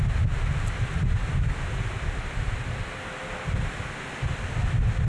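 Air buffeting a close microphone: an uneven, gusty low rumble over a steady hiss, swelling and dropping several times.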